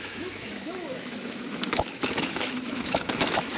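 Mountain bike riding over a rocky, rooty trail, giving sharp, irregular clicks and knocks from the bike and tyres on rock, starting about one and a half seconds in.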